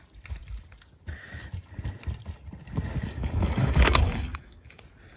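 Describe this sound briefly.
A child's Islabikes Beinn 20 mountain bike rolling over a dirt forest trail.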